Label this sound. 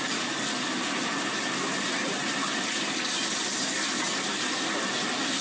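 water faucet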